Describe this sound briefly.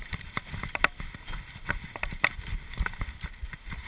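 Cube LTD Pro hardtail mountain bike descending a dirt forest trail at speed: a steady low rumble of the tyres over the ground, with frequent sharp clicks and knocks as the bike rattles over bumps.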